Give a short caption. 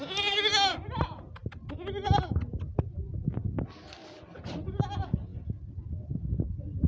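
Makhi Cheeni goats bleating again and again, one wavering call after another.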